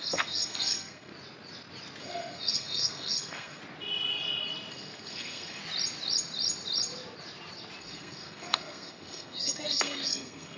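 Dry dirt being crumbled, squeezed and sifted by hand in a plastic bucket, a soft, steady gritty rustle. A bird calls over it with quick runs of three or four high chirps about every three seconds, louder than the crumbling.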